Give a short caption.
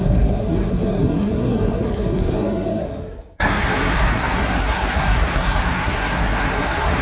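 Car engine accelerating, heard from inside the cabin.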